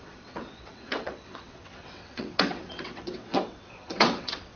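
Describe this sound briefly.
Irregular clicks and knocks from hands working on the underside of a 2019 Dodge Charger's raised trunk lid: plastic trim pieces and clips being pushed and tapped into place.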